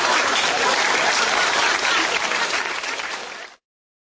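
Audience applause, a little quieter in the last second, cutting off abruptly just before the end.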